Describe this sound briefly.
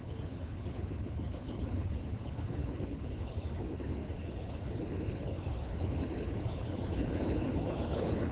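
Freight train cars rolling past on the rails with a clickety-clack.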